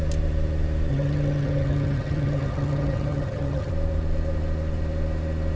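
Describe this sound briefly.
Honda CB1100EX's air-cooled inline-four engine running on the move.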